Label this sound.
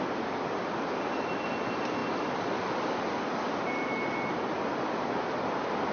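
light rail train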